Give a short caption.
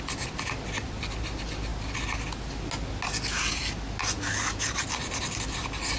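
Pressed makeup powder being scraped and crumbled out of a compact pan with a small spatula: irregular scratching strokes with many sharp little clicks of the tool against the pan.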